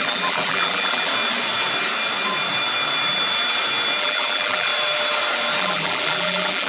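High-speed spindle of a four-axis CNC router carving a wooden column on its rotary axis: a steady cutting noise with a faint high whine that comes and goes.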